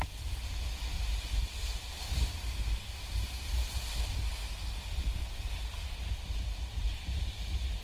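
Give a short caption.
River rapids rushing and splashing around a raft, with wind and water buffeting the camera microphone in a heavy low rumble.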